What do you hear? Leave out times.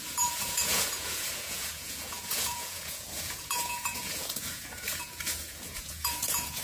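A small bell hanging from a water buffalo's neck, tinkling irregularly as the animal moves and grazes, over crackling of dry leaves and rustling grass.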